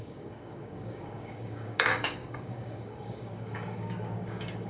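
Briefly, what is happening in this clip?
Glass bowls clinking as they are handled and set down.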